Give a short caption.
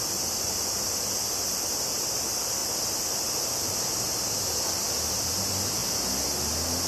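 Higurashi cicada (Tanna japonensis) calling.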